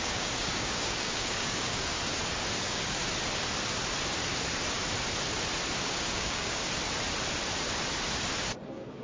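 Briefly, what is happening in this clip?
Loud, steady hiss of static, like white noise, from a faulty recording.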